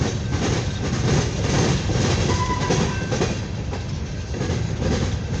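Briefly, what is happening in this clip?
Long freight train of empty steel coal hopper cars rolling past, a steady rumble with the rapid clickety-clack of wheels crossing rail joints.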